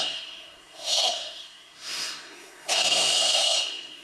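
Forceful Sanchin kata breathing: a hissed exhalation trailing off at the start, two short sharp breaths, then a long hard hissing exhalation about three seconds in, the breath driven out under tension in time with the kata's movements.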